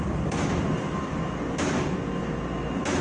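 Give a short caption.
Stacked commercial laundromat dryer running loudly: a steady rumble of the turning drum.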